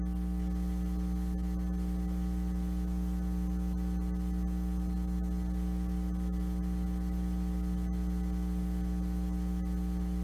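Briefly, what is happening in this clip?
Steady electrical mains hum on the audio line: a constant low buzz with many evenly spaced overtones and nothing else.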